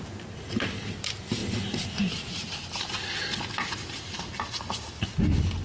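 Near-quiet with faint, scattered clicks of a screwdriver turning the T20 Torx bolts out of a Stihl backpack blower's plastic throttle handle.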